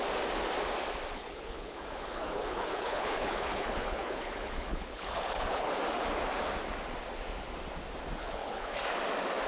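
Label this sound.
sea waves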